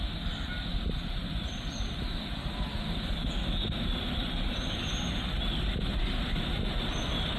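Steady low rumble of distant road traffic, with faint, short, high bird chirps about three times and a few soft low thumps.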